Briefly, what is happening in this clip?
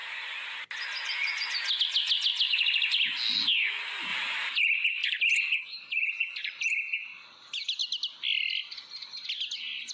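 Several small songbirds chirping and trilling in a busy, overlapping chorus of quick high notes.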